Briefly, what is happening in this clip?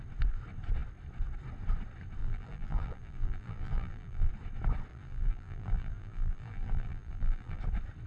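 Walking noise picked up by a body-worn camera: regular low thuds of a person's footsteps on cobblestones, with scattered small clicks and some wind rumble on the microphone.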